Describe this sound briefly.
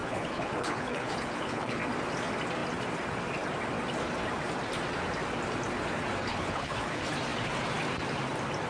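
Heavy rain falling steadily, a dense even hiss with occasional sharper ticks of single drops striking.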